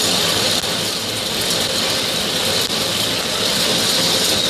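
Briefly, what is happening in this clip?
Steady background hiss with a faint high tone running through it.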